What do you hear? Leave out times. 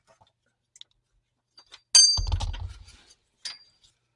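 Intermittent metallic clinks, scrapes and rattles of a steel parking brake cable and its hardware being handled and fitted under a car by gloved hands, with a few dull knocks.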